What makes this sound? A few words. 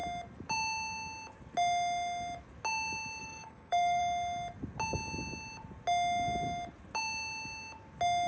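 warning bell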